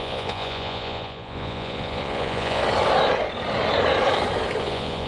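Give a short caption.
Stock brushed 550 motor and gearbox of a Flyhal FC610 RC truck whining at full throttle on a top-speed run.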